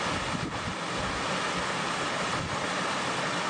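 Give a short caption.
Mountain stream cascading over rock in small waterfalls: a steady rush of white water.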